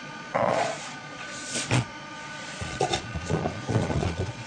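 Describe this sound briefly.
Kitchen containers being handled and set down on a counter.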